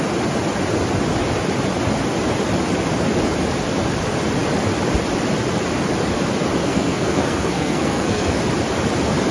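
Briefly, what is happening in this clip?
Fast mountain river rushing over rocks: a steady, even rush of whitewater.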